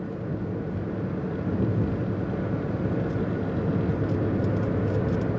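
Car driving along a road: a steady engine and tyre rumble that gradually grows louder as it fades in.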